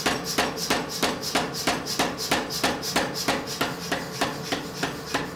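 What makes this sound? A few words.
power hammer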